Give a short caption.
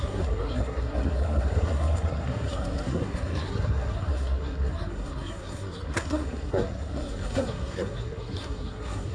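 Chickens clucking in the background over a steady low rumble, with scattered light clicks and taps.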